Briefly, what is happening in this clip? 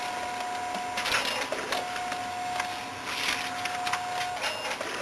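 Xerox A-Color 935 colour copier running with its covers off.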